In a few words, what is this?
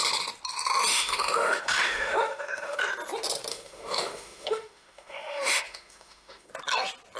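dog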